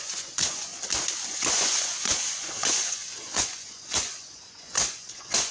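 Dry twigs and brush snapping and crackling underfoot and under hand as someone pushes through dense undergrowth: irregular sharp snaps, about two a second.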